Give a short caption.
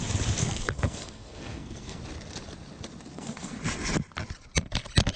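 Water splashing and sloshing as a hooked trout is landed at the bank, with dry reeds rustling.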